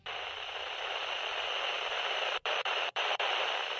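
Radio static: a steady hiss, as of a transmission cut off, broken by a few brief dropouts between about two and a half and three and a half seconds in.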